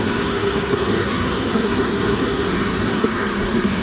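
Electric kettle heating water towards the boil: a steady rushing hiss.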